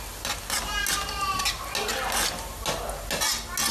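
A spatula scraping and clinking against a steel wok in quick, irregular strokes as minced garlic is stir-fried, with a light sizzle of oil underneath.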